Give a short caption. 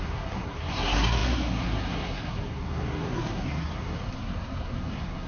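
Engines of cars and trucks driving slowly past one after another, among them a lifted 1990s Ford F-series pickup and a Ford Mustang convertible.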